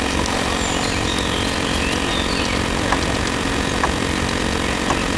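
Steady rushing noise with a low rumble, from wind and water on a radio-controlled sailboat's onboard camera microphone, with a few faint clicks.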